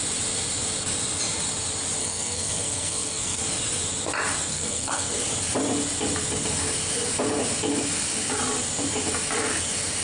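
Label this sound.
ladle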